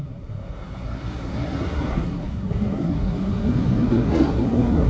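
Honda Rebel 500's parallel-twin engine revving up under hard acceleration, with a quick-spooling sport-bike whine that climbs in pitch over the first couple of seconds. Wind rush grows steadily louder as the speed builds.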